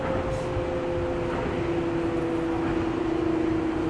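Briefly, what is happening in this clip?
Running noise heard inside a Yui Rail 1000-series straddle-type monorail car.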